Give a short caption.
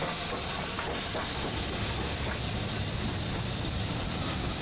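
Steam train approaching: a steady hiss of steam that grows louder throughout.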